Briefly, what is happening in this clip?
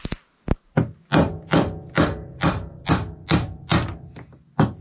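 A mallet striking a machined aluminium drift set in a bicycle hub shell, driving out the old hub-shell bearing: a few light taps.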